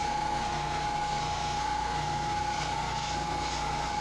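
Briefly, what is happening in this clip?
Small airbrush compressor running with a steady hum, while the airbrush gives short spurts of hiss as paint is sprayed.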